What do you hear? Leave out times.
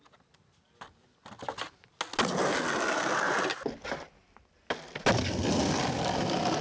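Skateboard on a wooden wall: scattered light taps and scuffs.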